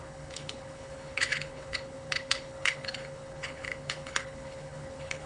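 Push-button power switches on a USB hub clicking on and off: a dozen or so short, sharp plastic clicks at an irregular pace, over a faint steady electrical hum.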